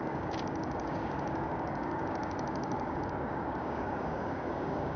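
Airbus A350-900's Rolls-Royce Trent XWB jet engines running at taxi power, heard from afar as a steady rush with a faint whine.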